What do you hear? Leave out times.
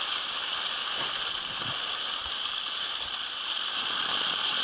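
Skis hissing steadily over snow at speed as a husky tows the skier, with wind rushing over the microphone.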